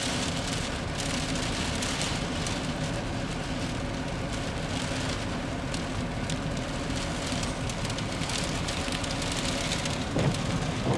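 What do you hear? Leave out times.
Rain falling on a car's windshield and body, heard from inside the car over a steady low hum.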